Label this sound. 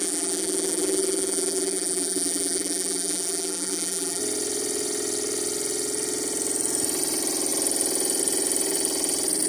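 toy washing machine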